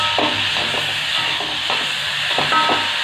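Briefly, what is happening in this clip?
Metal spatula stirring and scraping grated coconut and sugar around a metal pan on the heat, a run of light scrapes and taps with faint ringing from the pan, over a steady sizzling hiss.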